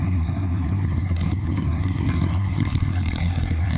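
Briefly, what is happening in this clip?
1991 Mazda Miata's 1.6-litre four-cylinder engine with stock exhaust and intake, heard from inside the cabin under hard track driving. Its pitch shifts up and down several times with throttle and gear changes, over steady wind and road noise.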